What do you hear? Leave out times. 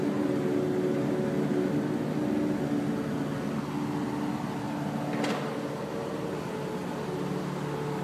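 Hitachi mini excavator's diesel engine running steadily, a hum with several steady tones.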